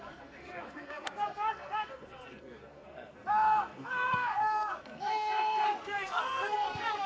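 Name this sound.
crowd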